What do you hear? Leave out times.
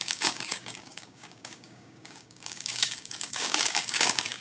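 Foil trading-card pack wrappers being torn open and crinkled by hand, in three spells of rustling with short pauses between.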